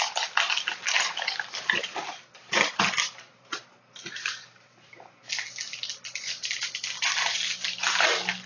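Baseball card pack wrapper crinkling and tearing, with cards rustling as they are handled, in quick runs of crackles. There is a short lull about four seconds in.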